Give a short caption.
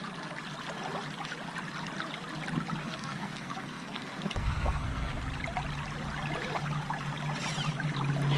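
Shallow creek water running and trickling over rocks, with scattered small clicks.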